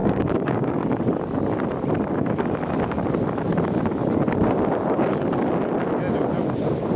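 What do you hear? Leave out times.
Wind buffeting the microphone.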